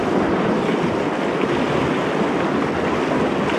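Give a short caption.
Steady rushing of a fast mountain river running high with runoff, water churning over rocks in riffles.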